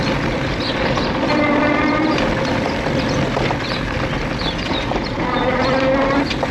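An e-bike rolling along a dirt singletrack, with the rush of tyres and air and small knocks and rattles from bumps in the trail. A short buzzing hum comes in twice, about two seconds in and again near the end.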